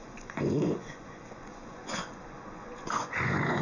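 A puppy growling in play while a hand rubs and wrestles with it: a short growl about half a second in, a brief one about two seconds in, and a longer growl near the end.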